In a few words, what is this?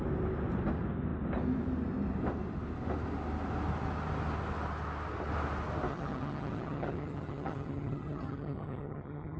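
train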